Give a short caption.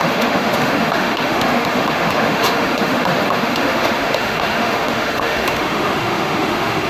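Wooden pestle pounding chilies and garlic in a coconut-shell bowl.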